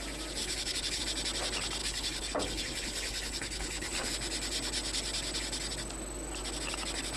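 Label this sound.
pencil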